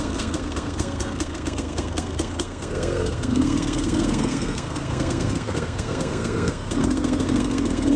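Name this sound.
dirt bike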